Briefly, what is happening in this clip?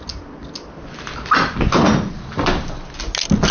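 A few faint clicks.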